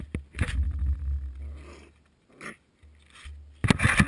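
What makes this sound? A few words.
dog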